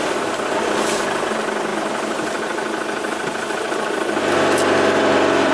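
Off-road 4x4's engine running as it drives through soft desert sand, swelling louder for a couple of seconds near the end as it revs up under load.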